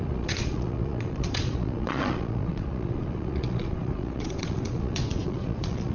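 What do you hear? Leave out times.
Irregular sharp clicks and light cracks of cooked crab shell and legs being handled and broken as the meat is picked out by hand.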